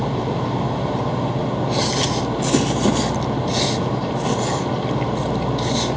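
Two people slurping seafood ramen noodles. A run of short, hissy slurps starts about one and a half seconds in, over a steady low background hum.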